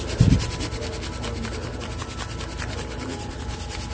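Cornmeal being shaken from a container onto fish fillets, a quick, even rasping patter of shakes. A soft low bump about half a second in.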